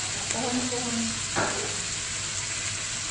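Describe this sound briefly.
Chicken pieces, onion and garlic sizzling in a hot wok with a steady hiss, stirred with a wooden spatula that scrapes and knocks against the pan every so often.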